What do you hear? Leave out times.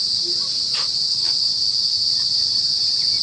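Steady, high-pitched insect chorus, with faint short chirps scattered through it.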